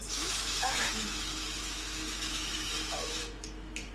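Vending machine's dispensing mechanism running steadily for about three seconds, then stopping: a vend cycle during a 'product not delivered' test, with the product taken by hand before it reaches the delivery tray.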